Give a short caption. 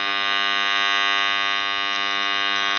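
AC TIG welding arc on aluminum from an inverter welder.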